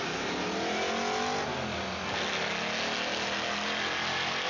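Two drag cars launching off the line and accelerating hard down the strip. The engine note climbs, drops once about two seconds in, then climbs again.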